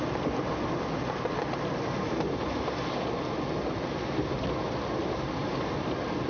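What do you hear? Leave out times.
Steady road noise inside a car at highway speed on wet pavement: tyres hissing on the wet road with the engine and wind running underneath.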